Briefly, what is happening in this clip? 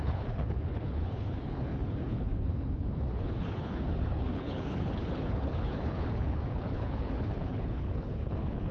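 Dirt bike engine running as the bike rides along a trail, its pitch climbing several times as it accelerates, under heavy wind buffeting on a helmet-mounted microphone.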